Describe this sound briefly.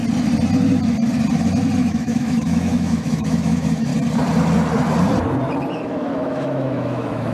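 Supercharged 572 cubic-inch Chevrolet big-block V8 in a 1969 Camaro SS idling with an uneven, pulsing beat.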